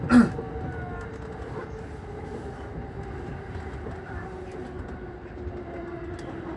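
Keihin-Tohoku line E233 series electric train braking into a station, heard from inside the front car: steady running noise under a motor tone that falls slowly in pitch as the train slows. A sharp clank comes just after the start.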